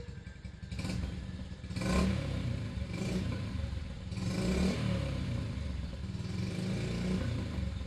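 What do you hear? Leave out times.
Yamaha Byson's air-cooled single-cylinder engine breathing through an aftermarket Yoshimura exhaust, idling and revved up in repeated throttle blips.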